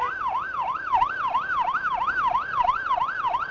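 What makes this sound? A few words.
siren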